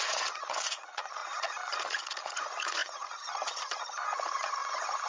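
Thin aluminum sheet stock and the metal parts of a sheet-metal brake clinking, rattling and scraping as the metal is handled and worked. Many sharp clicks and clanks come in irregular succession.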